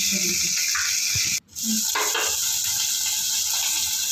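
Boiled sweet corn kernels sizzling in butter in a stainless steel kadai, stirred with a wooden spoon. The sizzle drops out for an instant about one and a half seconds in, with a few short clicks just after.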